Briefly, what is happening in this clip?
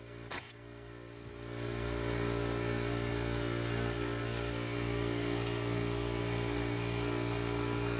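Craftsman pneumatic air ratchet running down the 9/16 nuts on motor-mount bolts. It runs in several short bursts, each spinning up with a rising whine, over a steady mechanical drone.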